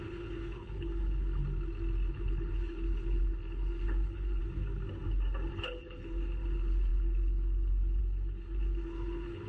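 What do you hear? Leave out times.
A John Deere 6930 Premium tractor's six-cylinder diesel engine runs steadily as the tractor drives along, heard close up. The drone carries a steady whine that wavers slightly in pitch, with a heavy low rumble that grows louder at times.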